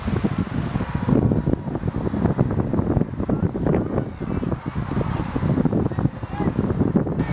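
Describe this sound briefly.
Wind buffeting the camera microphone in gusts, a heavy low rumble, with scattered distant voices.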